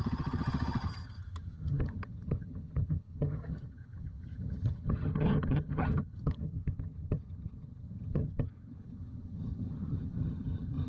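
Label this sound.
dirt bike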